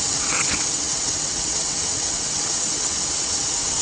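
Steady hiss from a loudspeaker fed by an audio amplifier and a PT2399 echo mixer board, picked up close to the speaker while the kit's microphone is still switched off. This is the idle noise that this kit is said to produce a lot of.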